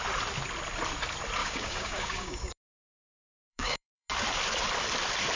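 Shallow creek water splashing and burbling as dogs wade through it. The sound cuts out completely for about a second and a half near the middle, broken by a brief blip.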